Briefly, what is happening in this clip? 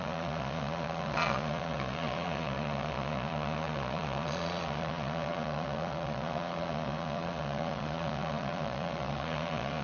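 Yanmar ViO50-6A mini excavator's diesel engine running steadily while the boom and bucket are worked. Sharp knocks come through as the front end moves.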